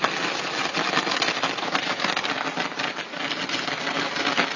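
A ladder-shaped firework burning upward with a steady, dense crackling and hissing, and a few sharper pops scattered through it.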